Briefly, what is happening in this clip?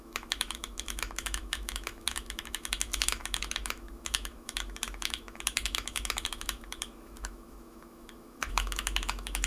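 Continuous fast typing on a foam-dampened 65% custom mechanical keyboard (Think6.5 v2, FR4 plate, JWK Dogikon switches lubed with Krytox 205g0), giving a steady stream of key clacks.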